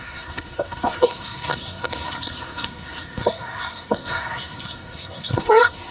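Village ambience of chickens clucking and small birds chirping, with one loud call that falls in pitch about five and a half seconds in. Near the end a held violin note begins.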